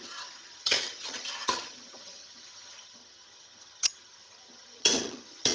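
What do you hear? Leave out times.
A metal spoon scraping and clinking against the inside of a metal pressure cooker as chicken and fried onions are stirred in hot oil, in irregular strokes with sharper clinks, over a low sizzle of frying.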